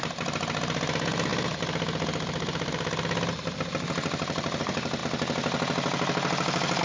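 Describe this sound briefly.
1915 Harley-Davidson F-head V-twin engine running with its muffler removed, just brought back to life after an engine rebuild; the engine speed rises and falls several times.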